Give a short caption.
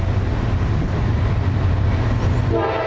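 Approaching diesel freight locomotives sound their horn in three blasts, the first the longest, over a steady low engine drone.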